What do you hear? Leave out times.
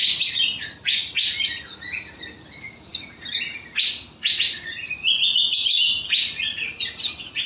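Many small aviary birds chirping and twittering, a busy run of quick, high calls with short pauses.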